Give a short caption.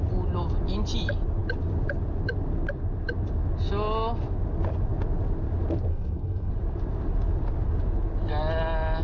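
Steady low rumble of road and engine noise inside the Proton X50's cabin while it drives.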